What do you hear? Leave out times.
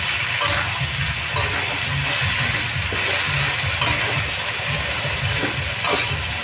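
Shrimp, carrots and green beans sizzling in a hot wok while a metal spatula stir-fries them, its strokes scraping and clicking against the pan at irregular intervals.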